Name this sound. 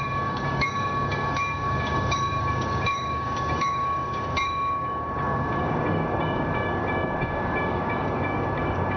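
crossing bell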